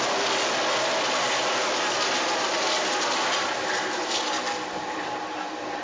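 A pack of NASCAR Cup stock cars with V8 engines running at racing speed past the grandstand, a loud continuous engine drone that eases slightly about four seconds in.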